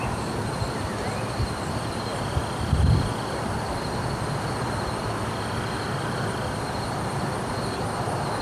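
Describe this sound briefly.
Insects trilling steadily at two high pitches, with a fainter chirp coming and going.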